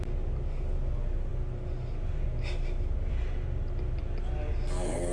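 A steady low rumble, then about five seconds in a short, wavering, pitched rasp: a dog farting.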